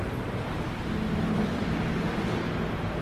Calgary +15 Ernst & Young lobby
escalators and other mechanical noise